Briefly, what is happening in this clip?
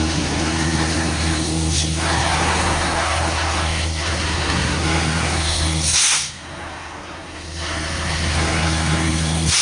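Carpet extractor running steadily while its wand sprays and draws solution through the carpet, the hiss rising and falling with each pass.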